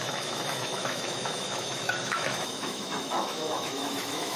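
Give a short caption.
Steady hiss of meat cooking in a pot over a gas-cylinder burner, with a few light knocks from a wooden spoon against the pot.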